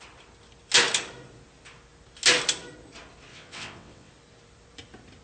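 Staple gun fastening wire mesh to a wooden frame: two loud snaps, each with a quick double crack, about a second and a half apart, followed by a few fainter clicks.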